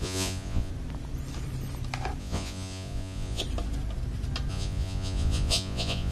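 A steady low hum with scattered light clicks and taps over it.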